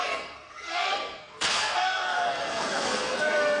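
A handheld confetti cannon going off with a single sharp bang about one and a half seconds in, followed by a crowd cheering.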